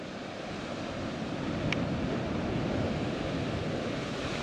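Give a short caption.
Sea surf washing and churning against volcanic rock, with wind on the microphone.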